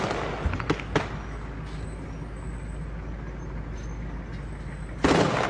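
Gunfire in a night firefight: a loud shot at the start that rings off, two fainter cracks about a second later, then a steady hiss and another loud shot or short burst near the end.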